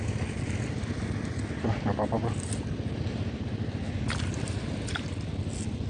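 Steady low rumble of wind buffeting the microphone, with a short voice-like sound about one and a half seconds in and a few faint clicks in the second half.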